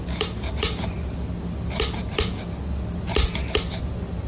clicking plastic tongs repeatedly